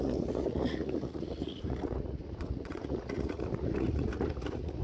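Strong, gusting wind rumbling on the microphone, with the faint knocks and splashes of a small wooden boat on floodwater underneath.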